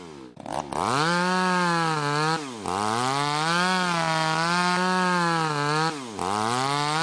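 Electric carving knife buzzing as it cuts into a raw turkey. Three times its motor winds down almost to a stop and spins back up, as the trigger is let go and pressed again.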